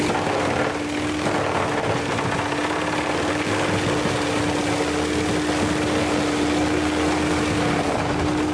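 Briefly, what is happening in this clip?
Forestry drum mulcher on a Cat 299D3 compact track loader, grinding brush over the loader's diesel engine: a loud, steady hum from the spinning cutter drum.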